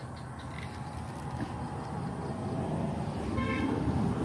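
A motor vehicle running close by, its low rumble growing louder, with a short horn toot about three and a half seconds in and a sudden hiss right at the end.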